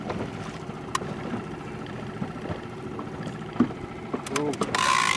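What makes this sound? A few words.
fishing reel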